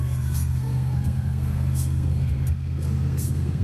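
A 1964 Chevrolet Impala SS running at a steady cruise, heard from inside the cabin as a constant low drone.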